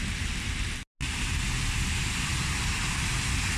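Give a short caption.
Wind rumbling on the microphone over a steady wet hiss of water.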